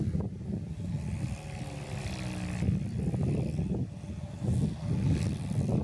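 Sonalika Gardentrac compact tractor's diesel engine running steadily under load while its rear rotary tiller works wet, muddy ground, with an uneven, rough surging over the engine's drone.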